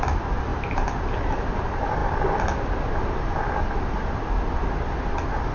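A few scattered sharp computer clicks, about four over several seconds, as the screen is switched between pages, over a faint steady hiss.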